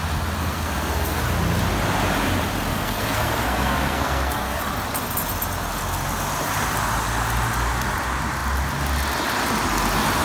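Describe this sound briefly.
Road traffic: cars driving past, engine and tyre noise swelling and fading over a continuous low rumble.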